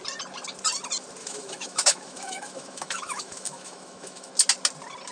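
Household items being handled and set down: a few sharp clicks and knocks, one about one and a half seconds in and three close together near the end, with faint high squeaks between them.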